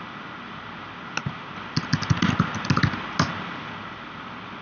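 Computer keyboard typing: a single keystroke about one and a half seconds in, then a quick run of about ten key clicks from about two seconds in until about three and a half seconds in.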